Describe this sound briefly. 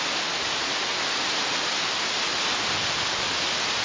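Waterfall pouring in two streams down a rock cliff: a steady, even rushing hiss of falling water, heavy in the highs with little bass.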